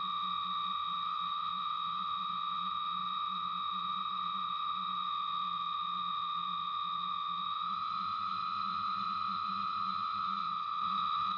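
Tricopter's electric motors and propellers whining steadily, heard up close from the onboard camera. The pitch steps up a little about seven and a half seconds in as the craft climbs, and the sound briefly gets louder near the end.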